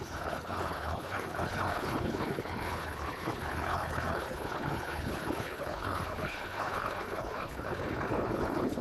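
Yamaha R15 sport motorcycle's engine running under throttle, its note wavering up and down, as the rear wheel churns in soft wet sand with the bike stuck.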